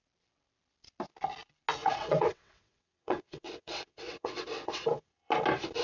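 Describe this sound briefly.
Small Japanese wooden hand plane shaving the rim of a wooden base in several separate strokes, each a dry scraping hiss, with short knocks and clicks between strokes.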